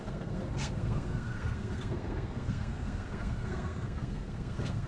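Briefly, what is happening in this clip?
Steady low rumbling rush of wind and water as a Sangria sailboat's hull is shaken through a short, choppy sea in strong wind, heard from inside the cabin, with a faint thin whistle coming and going.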